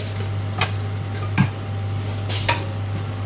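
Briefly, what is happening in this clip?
A few light knocks and clicks of kitchen things being handled.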